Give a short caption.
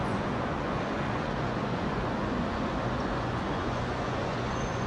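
Steady outdoor traffic noise: a continuous even rumble of city vehicles.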